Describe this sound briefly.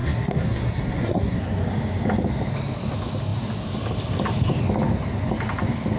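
Interior of a Solaris Urbino 18 III articulated city bus in motion: running and rolling noise with rattles, growing quieter as the bus slows.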